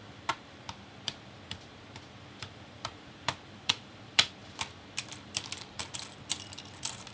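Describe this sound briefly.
Hard plastic parts of a Master Grade 00 Qan[T] Full Saber model kit clicking and tapping as they are handled, fitted together and set down.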